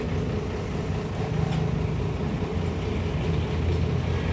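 An engine running steadily, a low even drone, with one faint click about one and a half seconds in.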